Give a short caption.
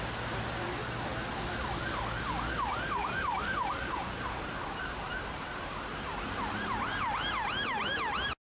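Steady low rumble of street traffic.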